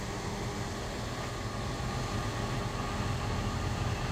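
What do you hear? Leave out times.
Boom crane truck's engine running steadily with a low hum.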